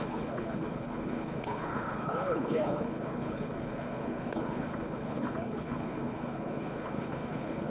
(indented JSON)
{
  "title": "Trakai, Lithuania, on a lake shore",
  "date": "2018-06-03 12:30:00",
  "latitude": "54.65",
  "longitude": "24.93",
  "altitude": "145",
  "timezone": "Europe/Vilnius"
}